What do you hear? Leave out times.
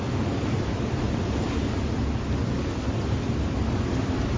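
River motor ship under way: a steady low engine rumble mixed with the rush of water along the hull.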